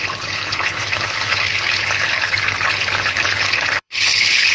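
Oil sizzling and crackling steadily as masala-coated king fish slices shallow-fry in a pan. The sound drops out for an instant about four seconds in, then comes back louder.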